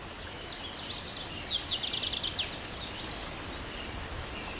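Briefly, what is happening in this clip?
Outdoor forest ambience: birds chirping and trilling over a steady background hiss.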